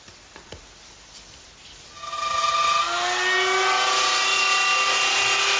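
An electric router motor starting up about two seconds in and running at a steady high-speed whine.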